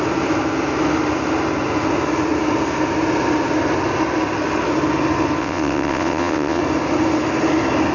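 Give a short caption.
Caterpillar 420E backhoe loader's diesel engine running steadily under load while the backhoe arm digs.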